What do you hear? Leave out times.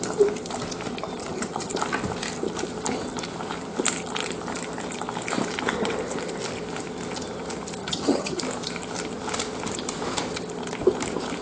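Miniature schnauzer puppies eating soft, mushy food from a plate: faint, busy wet lapping and smacking with many small clicks, over a steady low hum.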